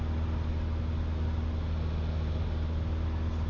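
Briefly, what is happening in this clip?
Piper PA-28 Archer's four-cylinder piston engine and propeller running steadily in flight, heard inside the cabin as a constant low drone.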